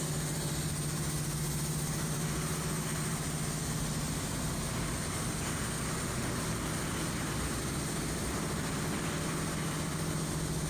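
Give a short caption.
Two-cylinder Ricardo-type 2110 diesel engine running steadily at a constant speed.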